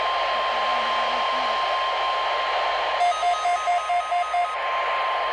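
Midland weather radio's speaker playing the steady high-pitched NOAA Weather Radio alert tone over a hiss of static. About three seconds in, the radio's own beeper adds a quick string of about six beeps lasting about a second and a half.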